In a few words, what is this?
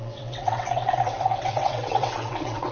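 liquid pouring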